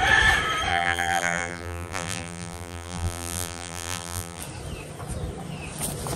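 A rooster crowing once, faintly: one call lasting about two seconds at the start, then faint outdoor quiet with a few light ticks.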